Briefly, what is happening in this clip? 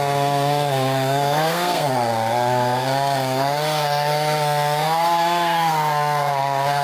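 Husqvarna two-stroke chainsaw cutting through a tree stump at ground level.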